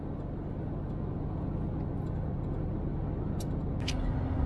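Steady engine and road noise heard from inside a lorry's cab while driving at speed, with a couple of brief clicks about three and a half to four seconds in and a steady hum joining near the end.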